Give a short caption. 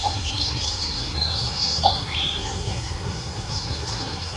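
Birds chirping and twittering on and off in short high calls, some sweeping quickly downward, over a steady low background rumble.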